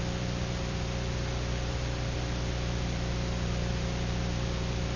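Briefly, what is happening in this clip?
Steady electrical hum and hiss with nothing else: the empty soundtrack of a silent film transfer.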